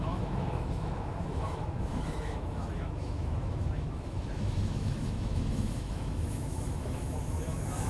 interior train underground metro subway enters station, bridge, cutting, tunnel
moving, above-ground, overground, subway, tunnel, travel, railway-bridge, rail-bridge, travelling, metro, cutting, light-rail, train, tube, station, interior, field-recording, underground